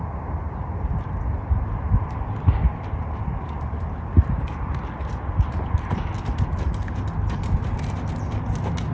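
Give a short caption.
Hoofbeats of a horse loping on a soft sand-and-dirt arena: a running series of dull thuds over a steady low rumble.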